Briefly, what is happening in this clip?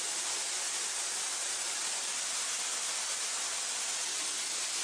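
A huge load of tiny 3 mm marbles is released at once and pours down a wooden marble run.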